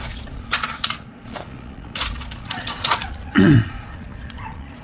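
Plastic clicks and crackling from handling a GoPro Hero13 Black with its battery door open and a plastic packaging tray, with one louder, short sound about three and a half seconds in that drops in pitch.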